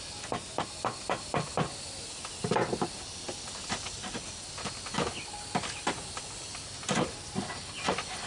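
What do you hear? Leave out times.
Irregular sharp knocks and taps of hand tools on wood, some in quick runs of several strikes, over a steady high drone of insects.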